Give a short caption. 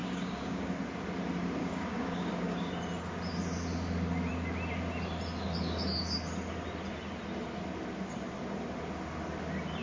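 Steady low drone of a distant motor, its pitch shifting slightly, with a few faint high bird chirps over it.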